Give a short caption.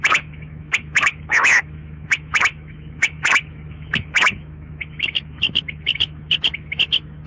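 Female common quail calling.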